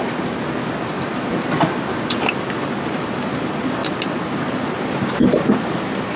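Sparse faint clicks of a computer keyboard and mouse, with a louder group of about three knocks about five seconds in.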